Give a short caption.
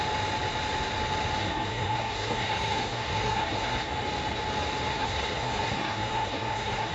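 Portable butane gas torch burning steadily: a continuous rushing hiss with a faint steady whistle running through it.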